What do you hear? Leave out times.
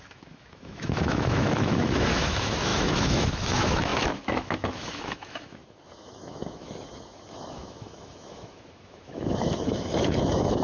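Loud rustling and buffeting of tent fabric against the camera's microphone in two long spells, with a few sharp knocks, as the tent with the camera inside is knocked over and tumbled.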